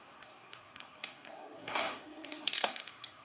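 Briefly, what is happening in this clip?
A cardboard shipping box being opened by hand.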